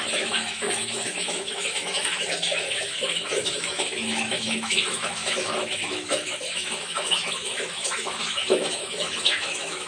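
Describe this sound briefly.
Water falling into a container that already holds water: a steady trickle with many small drip splashes landing on the water surface.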